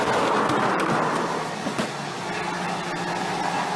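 Handling noise from a handheld camera being carried: a brief scraping rustle with light knocks about a second in, a single click at about two seconds, over faint room hiss.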